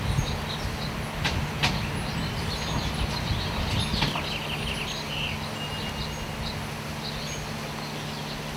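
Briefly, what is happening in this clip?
A steady low mechanical hum, with faint short high bird chirps now and then and a couple of sharp clicks.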